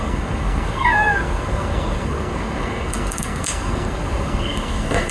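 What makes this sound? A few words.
cat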